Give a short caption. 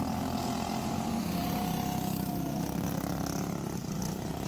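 Several Briggs & Stratton LO206 single-cylinder four-stroke kart engines racing together, a continuous engine drone whose pitch rises and falls as the karts accelerate off the turn and pass by.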